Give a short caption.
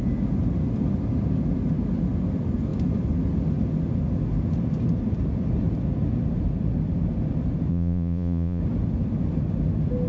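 Airbus A321's jet engines at takeoff power, a steady loud low rumble heard from inside the cabin during the takeoff run and climb-out.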